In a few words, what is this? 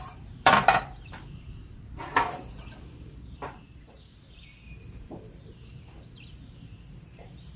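utensils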